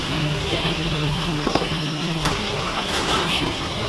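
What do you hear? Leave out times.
Steady roar of a gas wok burner under a wok of hot frying oil.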